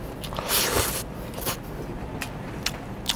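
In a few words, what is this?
eating noodles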